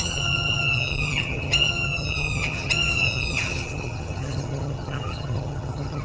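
Three calls from a bird the hikers take for a hawk of some sort. Each call is clear and drawn out, about a second long, with short gaps between, and drops slightly in pitch at its end.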